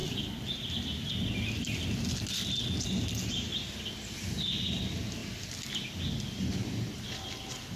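Outdoor ambience: small birds give short, scattered chirps over a steady low rumble.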